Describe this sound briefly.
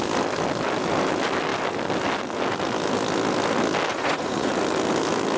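Motorcycle engine running steadily while riding a gravel dirt road, under a loud rush of wind on the microphone, with short knocks and crunches from the tyres on the loose surface.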